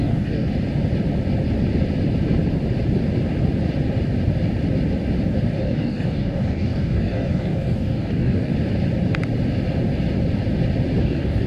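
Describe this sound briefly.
Steam fumarole venting: a steady, deep rushing of steam escaping from the vent, unbroken throughout.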